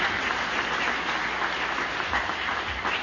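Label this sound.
applause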